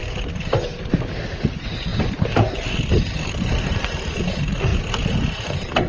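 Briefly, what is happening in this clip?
Mountain bike ridden over rough trail: steady tyre rumble and wind on the microphone, with frequent short rattles and knocks as it goes over bumps.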